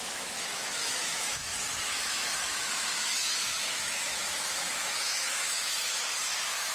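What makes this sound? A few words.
steam locomotive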